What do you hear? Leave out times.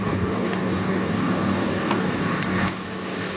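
A 5.9L Cummins common-rail diesel idling steadily.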